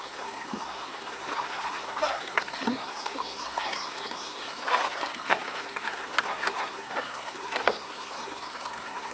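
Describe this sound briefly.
Shallow rocky stream trickling steadily, with scattered splashes of bare feet wading through the water.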